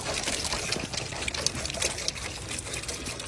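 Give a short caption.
Several goat kids suckling milk from a row of feeder nipples on a trough: a steady, dense run of wet sucking and slurping clicks.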